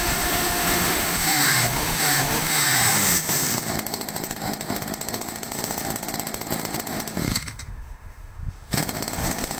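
Small two-stroke Robin brush cutter engine (about 20 cc) running fast, then revved up and down several times about one and a half to two and a half seconds in before settling to a lower, rougher run. Its sound briefly drops away about seven and a half seconds in, then resumes.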